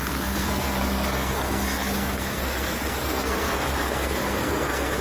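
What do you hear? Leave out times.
JEP O-scale tinplate electric train running on metal track: a steady rattling rush of wheels on the rails.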